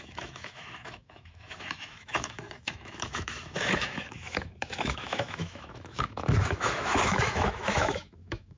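Fenty Skin product packaging being opened by hand: a run of small clicks and scrapes, with two longer noisy stretches of tearing or rustling, the loudest about six and a half to eight and a half seconds in.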